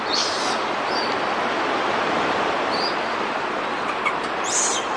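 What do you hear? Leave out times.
Steady background hiss.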